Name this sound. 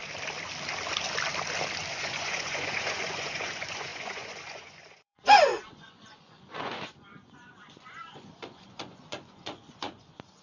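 water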